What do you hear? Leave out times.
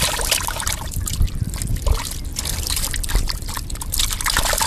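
Hands digging through wet mud and muddy water: irregular squelching, sloshing and wet smacks with trickling water.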